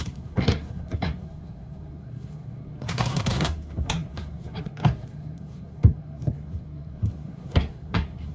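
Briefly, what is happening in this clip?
A deck of tarot cards being shuffled by hand: several brisk rustling shuffles.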